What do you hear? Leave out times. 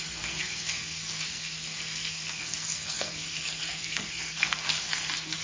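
Thick-cut bacon frying in a pan: a steady sizzle with faint scattered crackles of spitting grease.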